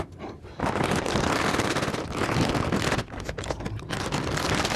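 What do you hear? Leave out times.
Plastic-foil snack packets crinkling and rustling as faces are pushed into them and the packets are pressed against a table. The crackling is dense and busy, with a few short pauses.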